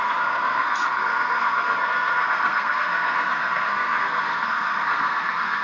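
Steady background hiss of a room, with faint voices murmuring underneath and a brief high tick about half a second in.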